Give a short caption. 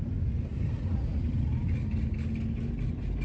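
Car driving, heard from inside the cabin: a steady low rumble of engine and road noise.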